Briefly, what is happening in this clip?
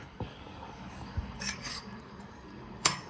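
Steel spoon stirring a chopped vegetable and chickpea salad in a ceramic bowl, scraping and clinking against the bowl with a few sharp clinks.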